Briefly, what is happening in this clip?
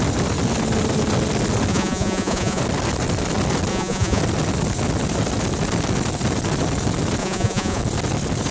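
Rover Jet 1 recreation's gas turbine engine running at speed.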